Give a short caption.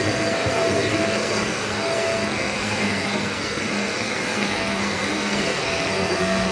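Corded upright vacuum cleaner running on carpet.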